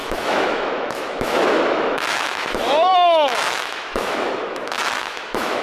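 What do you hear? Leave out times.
Consumer firework cake firing a rapid, irregular string of sharp shots.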